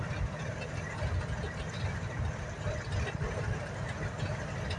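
Diesel locomotive engine idling, a steady low rumble that rises and falls unevenly.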